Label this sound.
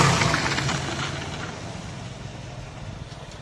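motorcycle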